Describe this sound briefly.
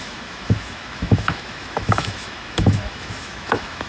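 Food being chopped with a knife on a cutting board.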